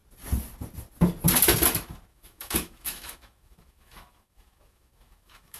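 Cat jumping down into a bathtub: a flurry of clattering knocks and scrabbling on the tub about half a second in, lasting a couple of seconds, then only a few light clicks as it noses at the scattered dry kibble.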